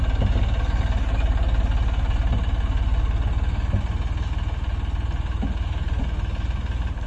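Eicher 480 tractor's diesel engine running steadily at low revs, growing slightly fainter as the tractor pulls away.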